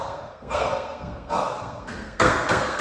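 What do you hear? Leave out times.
Table tennis ball clicking against paddles and the table in a short rally.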